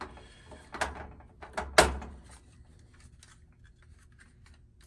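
Handling noise from a plastic oven control board on an enamel stovetop: hands rubbing and pressing on it, a click about a second in, and a sharp knock about two seconds in, followed by a few light taps.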